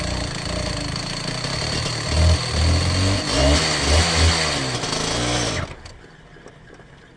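250cc twin-cylinder two-stroke superkart engine, being run in, running and blipped through a series of short revs about halfway through, then cutting out suddenly about six seconds in.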